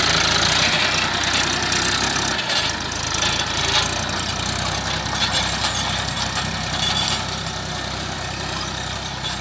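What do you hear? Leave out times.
Massey Ferguson 1035 DI tractor's three-cylinder diesel engine running under load as it pulls a cultivator through dry soil.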